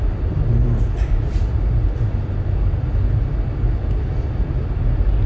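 Steady low background rumble, with a few faint clicks about one to one and a half seconds in.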